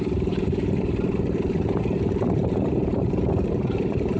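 Cub Cadet 70 garden pulling tractor's engine running at a steady speed while the tractor stands hitched to the sled, not yet pulling.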